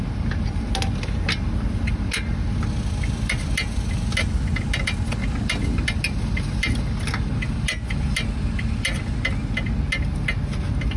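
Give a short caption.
Socket ratchet clicking as the AC compressor's 12 mm mounting bolts are tightened.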